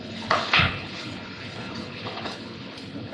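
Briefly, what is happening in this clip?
Clatter of dishes and utensils: scattered clinks and knocks.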